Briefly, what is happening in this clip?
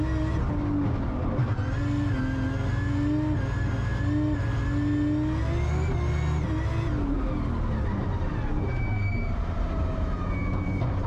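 Drift car's engine heard from inside the cabin, running at wavering revs.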